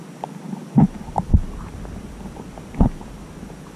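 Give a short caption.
Muffled underwater sound picked up through a submerged camera's housing as rudd feed on a lump of oilcake bait: a steady scatter of small clicks and taps.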